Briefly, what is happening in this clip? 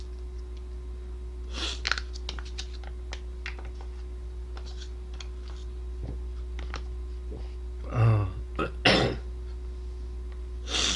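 Scattered light clicks and taps.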